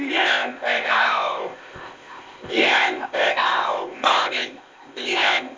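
A group of voices shouting short phrases together in unison, in the rhythm of choral poetry. The phrases come in pairs of short bursts with brief pauses between them.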